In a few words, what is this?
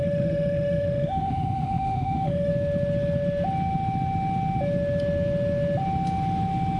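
crossing alarm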